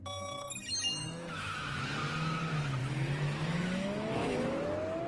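A last start-signal beep, then race cars launching with a long tyre screech and engines revving, their pitch climbing from about two and a half seconds in.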